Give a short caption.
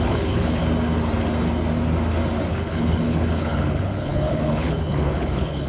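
Diesel truck engine running hard under load, a steady low drone, as the truck strains to get through deep mud.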